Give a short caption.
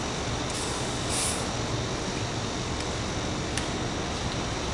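Steady outdoor background noise, a constant rumble and hiss.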